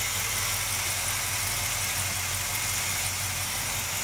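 Big-block 454-cubic-inch Chevrolet V8 idling steadily with the hood open, not being revved.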